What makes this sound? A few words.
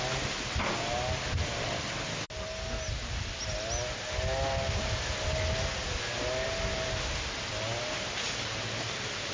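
duck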